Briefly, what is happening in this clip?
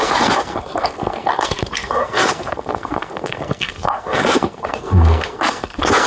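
Close-miked eating of carbonara fire noodles: long, loud slurps of noodles.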